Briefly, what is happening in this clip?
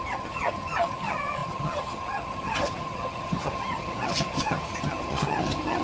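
Five-week-old Black and Tan Griffon puppies whimpering and yipping in many short, high-pitched squeaks that fall in pitch, with scattered sharp clicks among them and a steady high tone underneath.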